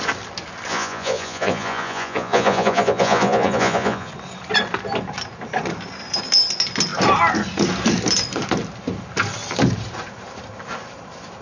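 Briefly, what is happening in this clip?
Children playing on a playground climbing frame: irregular footsteps and knocks on the metal deck, with wordless children's voices now and then.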